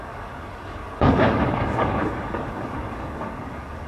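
Boom of an aerial firework shell bursting, arriving about a second after its red flash, followed by a rolling echo that dies away over about two seconds.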